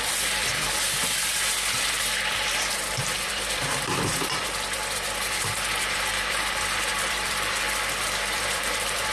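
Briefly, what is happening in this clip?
Chicken pieces sizzling as they fry in a wok, with a spatula stirring and knocking against the pan.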